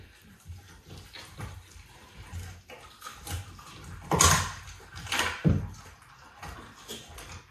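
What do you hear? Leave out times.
Leopard chewing and tearing raw meat: irregular wet, crunching mouthfuls with pauses between them.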